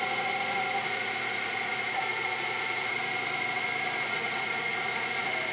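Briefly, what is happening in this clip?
Sherline CNC mill running a simultaneous fourth-axis cut in Delrin.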